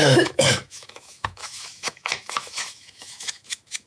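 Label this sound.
cough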